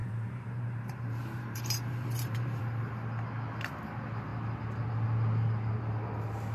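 A few light metal clicks and clinks from small brake pad hardware clips being handled, over a steady low hum.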